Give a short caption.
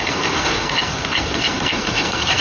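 Acid brush with short-cut bristles scrubbing a wet circuit board in sodium carbonate developer, washing the exposed solder mask off.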